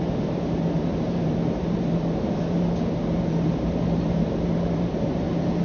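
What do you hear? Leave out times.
Steady cabin noise inside a Toronto streetcar, a Bombardier Flexity Outlook: an even low rumble with a constant low hum.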